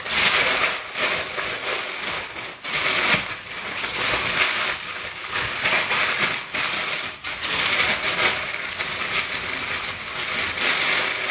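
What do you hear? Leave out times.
White packing paper crumpled, folded and pressed down by hand over crockery in a carton: a continuous crackling rustle of crinkles.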